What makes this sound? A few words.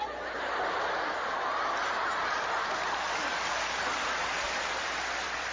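audience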